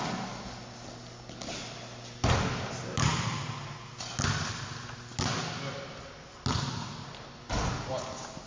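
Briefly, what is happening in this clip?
Basketball bouncing on a gym floor.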